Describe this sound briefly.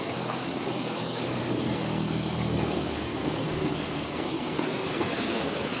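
Tube well water gushing from an outlet pipe into a concrete tank, a loud, steady rush of pouring and churning water.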